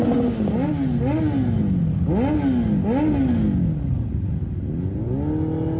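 Motorcycle engines revved as the bikes ride slowly past: a held high rev drops away, then a string of quick throttle blips rises and falls in pitch, and near the end an engine climbs to a steady higher rev.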